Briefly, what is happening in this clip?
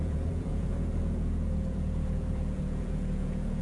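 Vehicle engine running steadily while the vehicle drives slowly through floodwater on a dirt track, heard from inside the cab.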